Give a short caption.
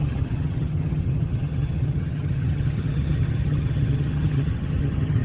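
Ram 4x4 pickup's engine running with a steady low rumble while the truck sits stuck in mud, its rear wheel throwing up mud and smoke.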